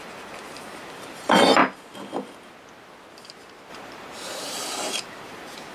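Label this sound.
speed square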